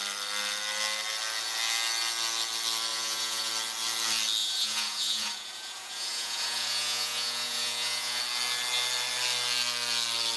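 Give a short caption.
Handheld electric router slowed by a speed controller, its carbide bit milling a rabbet into a cast-iron machine table. A steady motor whine whose pitch wavers under the cut, over a harsh cutting hiss.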